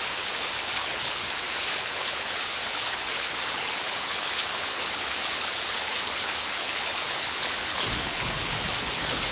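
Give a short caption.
Steady rain falling, an even hiss of drops.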